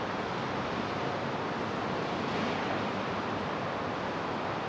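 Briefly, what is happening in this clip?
Steady city background noise: an even hum of distant traffic.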